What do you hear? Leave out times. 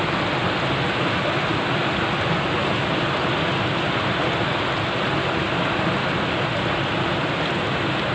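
Steady, even rainfall with no breaks or single loud events.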